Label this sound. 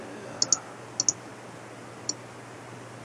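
computer mouse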